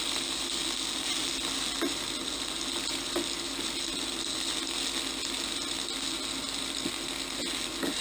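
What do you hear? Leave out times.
Cubed kebabs and sliced red onion sizzling in oil in a nonstick frying pan, stirred with a wooden spatula that clicks and scrapes against the pan.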